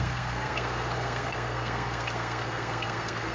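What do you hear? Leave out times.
Inside a moving car's cabin: steady engine and road hum.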